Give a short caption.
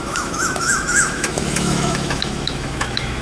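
Street ambience.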